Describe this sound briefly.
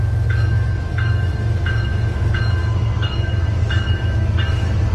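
Diesel locomotives of a Union Pacific freight train rumbling as they approach and draw up close.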